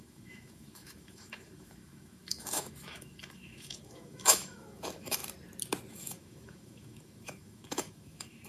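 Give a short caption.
A person chewing a cream-cheese bagel close to the microphone, with scattered small wet clicks and smacks.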